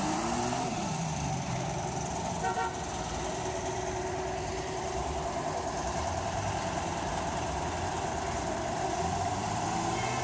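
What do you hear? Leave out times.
Diesel engines of retired Flxible and Orion I transit buses pulling away and passing close by, revving up and falling back repeatedly as they move off through their gears, over steady city traffic noise.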